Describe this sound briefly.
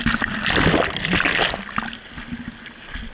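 Ocean surf sloshing and splashing against a GoPro held at the water's surface.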